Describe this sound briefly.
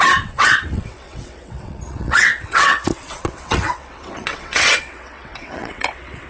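A dog barking repeatedly: about a dozen short, sharp barks in irregular bursts.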